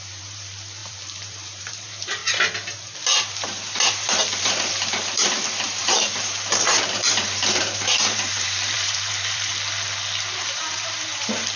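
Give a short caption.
Onion-tomato masala sizzling as it fries in a metal kadai, while a metal spatula scrapes and clanks against the pan as it is stirred and roasted.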